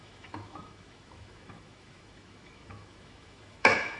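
Wooden spatula laying par-cooked basmati rice into a stainless steel pot: a few faint soft ticks, then a sharp knock with a short metallic ring about four seconds in and a smaller knock just before the end as the spatula strikes the pot.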